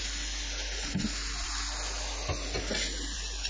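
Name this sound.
griddle frying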